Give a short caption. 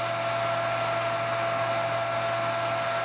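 CNC milling machine spindle running steadily while a small end mill cuts 3D lightening panels into a 1911 pistol slide.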